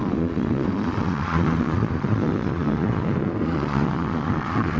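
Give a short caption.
Wind buffeting the microphone, a loud, continuous rumble that swells and eases in gusts.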